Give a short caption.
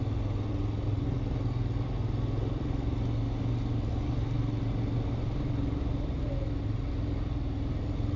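Motorcycle engine running steadily at low speed on rough gravel, heard from a helmet-mounted camera.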